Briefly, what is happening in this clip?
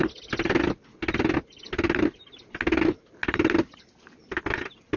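Narrow hand chisel cutting into teak.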